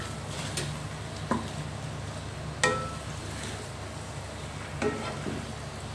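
Egg-coated tofu cubes frying in oil in a nonstick wok with a soft sizzle, stirred with a plastic spatula that scrapes and knocks against the pan several times, the loudest knock about two and a half seconds in.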